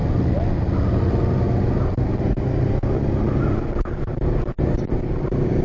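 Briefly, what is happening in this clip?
Motorcycle engine running under way, mixed with heavy wind noise on an on-bike camera microphone; the engine note rises and falls at times with the throttle.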